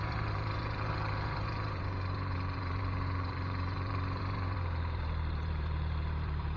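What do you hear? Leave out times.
Light aircraft's piston engine and propeller running at low power while the plane rolls over grass; the engine note steps to a new pitch a few times.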